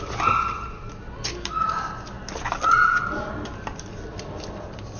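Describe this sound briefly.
Trading-card packs and cards being handled.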